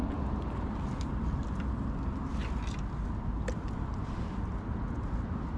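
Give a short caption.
Steady low rumble of outdoor background noise, with a few scattered light clicks and knocks.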